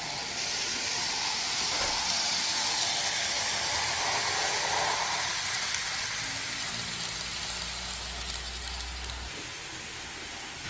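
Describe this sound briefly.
HO-scale Rivarossi Santa Fe Blue Goose model steam locomotive running on the layout, its DCC sound decoder playing steam-engine sound over a steady mechanical noise.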